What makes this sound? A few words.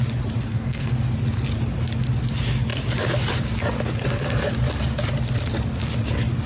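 paper packet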